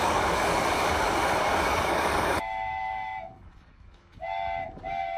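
Steam locomotive venting steam with a loud, steady hiss that cuts off abruptly after about two and a half seconds. A train whistle then sounds three toots, the last one the longest.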